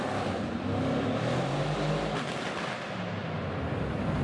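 Dodge Challenger SRT's V8 exhaust as the car pulls away, with a short burst of sharp exhaust cracks about two and a half seconds in.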